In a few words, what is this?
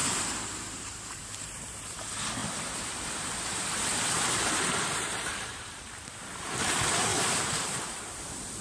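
ocean waves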